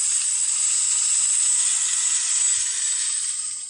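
Homemade mini drill's small electric motor switched on and running with a steady high-pitched hiss and whine, then winding down over the last second.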